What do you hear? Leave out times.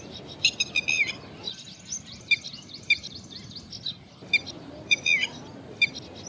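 Red-vented bulbul calling: short, sharp chirping notes in quick runs, repeated again and again.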